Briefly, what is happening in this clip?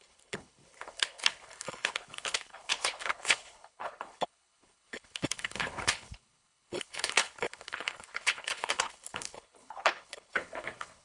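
Excess heat transfer vinyl being weeded: peeled off its clear plastic carrier sheet with irregular crackling and crinkling.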